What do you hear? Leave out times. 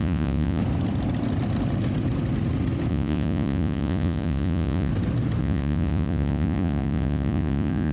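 Engines of a large group of motorcycles, cruisers and sport bikes, riding past in a continuous stream, blending into a loud, steady drone.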